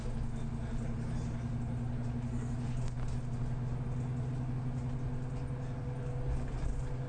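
Inside a moving bus: a steady low drivetrain hum over road rumble while it cruises along at constant speed.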